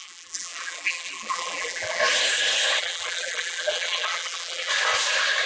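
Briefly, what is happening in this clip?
Beef cubes sizzling in hot olive oil in a cast iron casserole dish, stirred with a spoon that knocks against the pot a few times.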